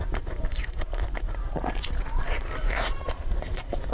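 Close-miked chewing and crunching of a crisp-shelled baked cheese tart, with a run of sharp crackles that is busiest about two to three seconds in.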